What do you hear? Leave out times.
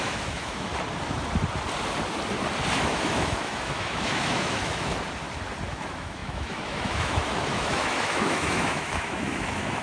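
Small waves breaking and washing up a sandy beach.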